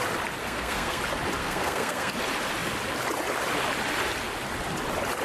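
Wave pool waves breaking and churning close by: a loud, steady rush of splashing water that swells and eases slightly.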